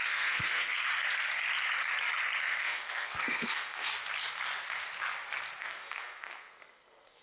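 Audience applauding, the clapping thinning out and dying away about six and a half seconds in.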